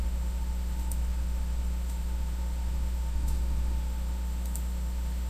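A few faint computer mouse clicks, spaced about a second apart, over a steady low electrical hum.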